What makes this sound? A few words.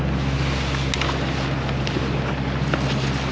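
trolling motor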